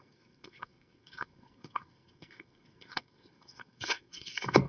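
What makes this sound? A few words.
trading cards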